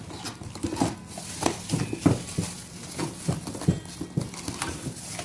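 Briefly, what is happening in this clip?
Plastic cling film pulled from a roll, stretched over a bowl of dough and pressed down by gloved hands, with irregular crinkling and light knocks against the bowl.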